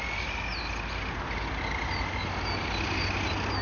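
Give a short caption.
Brushed electric motor and drivetrain of a 1/10 scale RC short-course truck whining as it drives, the pitch rising and falling again and again with the throttle, over a steady background rush.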